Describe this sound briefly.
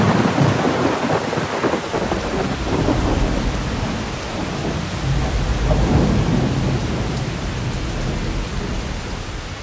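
Tropical rainstorm.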